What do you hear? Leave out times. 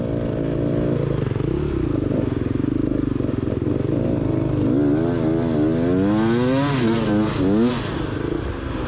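Beta enduro dirt bike engine on the trail.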